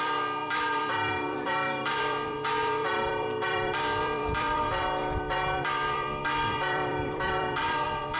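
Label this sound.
church bell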